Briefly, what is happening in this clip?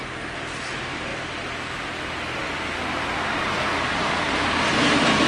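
TIG (argon) welding arc hissing steadily as filler rod is fed into the weld, over a steady low hum.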